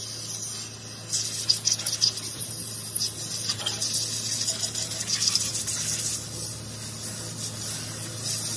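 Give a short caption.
Compressed-air blow gun hissing in long blasts that swell and ease as it blows out a stripped Toyota 1KZ-TE diesel engine block, with a steady low hum underneath.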